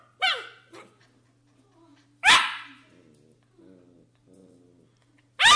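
Australian shepherd puppies barking at each other with short, high, sharp barks: one about half a second in, one at about two and a half seconds, and two in quick succession near the end. Softer, low grumbling comes in between.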